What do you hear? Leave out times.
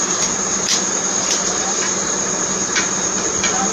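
A few sharp hard-plastic clicks and taps as a laptop power adapter's circuit board is fitted back into its plastic casing.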